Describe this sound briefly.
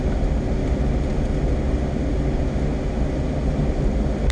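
Steady engine and road noise of a car driving at speed, heard from inside the cabin, with a low hum.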